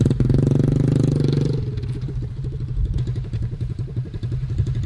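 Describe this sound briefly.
Small petrol engine of a homemade wheeled inflatable boat running steadily and revving up in two surges as it is driven over rough dry ground.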